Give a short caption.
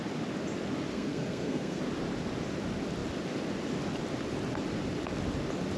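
Steady wind of a snowstorm rushing through the woods and buffeting the microphone.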